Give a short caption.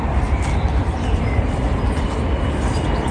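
Outdoor park ambience: faint bird calls and the walker's footsteps over a steady low rumble.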